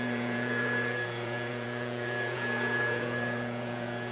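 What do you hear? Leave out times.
Handheld two-stroke leaf blower running steadily, a steady engine drone under a high whine.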